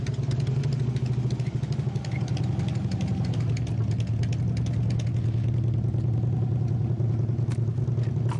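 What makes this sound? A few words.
motorcycle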